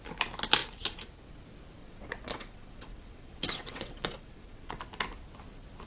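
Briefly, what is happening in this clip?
Plastic toy screwdriver turning a plastic screw in a toy take-apart truck: faint, irregular plastic clicks and clatter, with a few quick clusters of clicks.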